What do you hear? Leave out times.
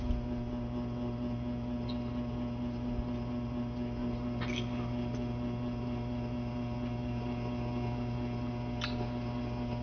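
Steady electrical hum that stays at one pitch throughout. It is broken by a few faint, scattered mouth clicks and smacks from chewing pineapple.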